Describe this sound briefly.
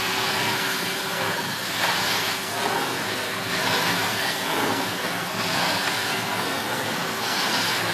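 Numatic Henry HVR200A 1200 W tub vacuum cleaner running on high.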